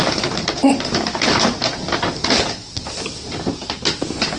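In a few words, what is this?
paper bag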